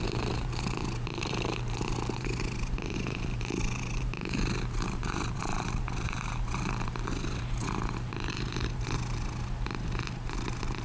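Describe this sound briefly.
Domestic cat purring steadily and close up, a continuous fast rattle of fine pulses.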